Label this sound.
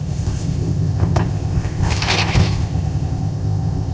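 shower curtain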